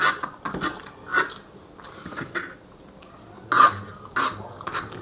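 Two people chewing and smacking on mouthfuls of stir-fried chowmein noodles, in irregular wet bursts, with light clicks of forks against the serving tray. One bite about four seconds in is the loudest.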